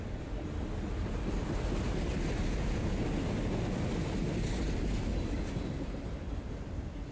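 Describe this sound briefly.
Empty autorack freight cars rolling past, with a steady rumble and clatter of steel wheels on the rails.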